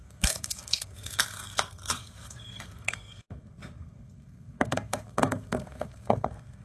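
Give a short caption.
A car tyre crushing a small painted wooden toy dresser: a run of sharp cracks and crunches as it splinters. After a cut, paintballs burst under the tyre in a quick cluster of pops and cracks.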